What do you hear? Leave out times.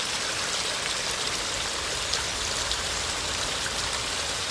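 Garden koi pond waterfall, fed by a 15,000-litre-per-hour pump, running: a steady, unbroken rush and splash of water falling into the pond.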